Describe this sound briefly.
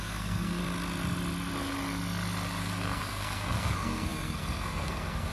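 Avid Flyer Mk4 light aircraft's engine and propeller running at low power as the plane taxis along the runway.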